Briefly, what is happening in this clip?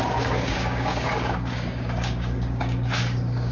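Plastic bag of shredded cheddar cheese crinkling and rustling as cheese is shaken out by hand onto tortilla chips, with a few sharper crinkles, over a steady low hum.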